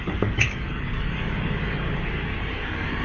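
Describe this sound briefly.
Spanners and metal parts of an open-well submersible pump clinking and knocking as the pump is taken apart: sharp knocks of tools on the cast-iron flanges and stainless-steel housing.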